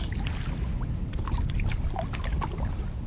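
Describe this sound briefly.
Small splashes and water lapping at the side of a flats skiff as a hooked bonefish is brought alongside and grabbed by hand. Scattered light clicks and knocks sound over a steady low rumble.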